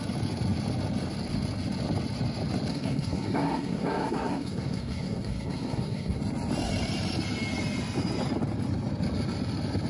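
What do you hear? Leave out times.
Electric ride-on toy Jeep driving over asphalt: steady noise of its plastic wheels and motor rolling along.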